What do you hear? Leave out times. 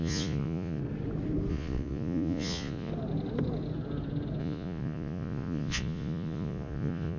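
Bass boat's bow-mounted electric trolling motor running with a steady hum.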